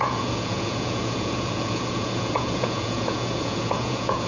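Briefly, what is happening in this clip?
Nakiri knife blade cutting vegetables and tapping the wooden cutting board in short, irregular clicks, some in quick clusters, over a steady low hum.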